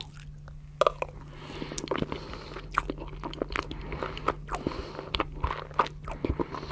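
Mouth sounds of eating stracciatella mousse pudding: soft, wet chewing with many quick clicks and a slight crunch from the chocolate flakes.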